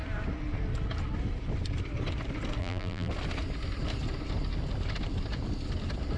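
Wind buffeting the camera microphone as a mountain bike rolls fast along a dirt singletrack, with the tyres crunching over dirt and small stones and the bike rattling in scattered sharp clicks.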